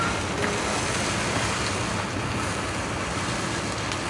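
Fire burning through a model tractor built of matchsticks: a steady rushing roar of flames with a few sharp crackles, one near the start and one near the end.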